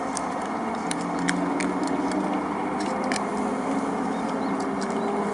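Steady outdoor vehicle rumble with engine tones that slowly rise in pitch through the second half, and a few scattered light clicks.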